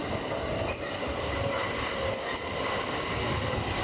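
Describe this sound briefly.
Kintetsu 3200 series electric train with its early Mitsubishi GTO-VVVF inverter, which gives out a whine of several tones at once over the running noise of the train.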